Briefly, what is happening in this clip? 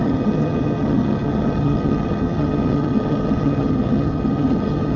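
Steady cabin noise of an Airbus A319 in flight shortly after takeoff: jet engines and airflow running evenly, with a constant whine from the engines over a broad rumble.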